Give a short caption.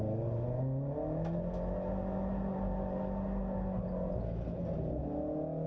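Opel Corsa's engine heard from inside the cabin, driven hard round a track.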